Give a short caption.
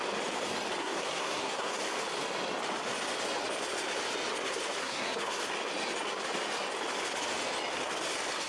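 Freight cars (boxcars, covered hoppers and tank cars) rolling past close by: the steady, loud noise of steel wheels running on the rails.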